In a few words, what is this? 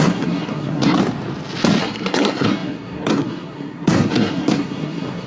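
fireworks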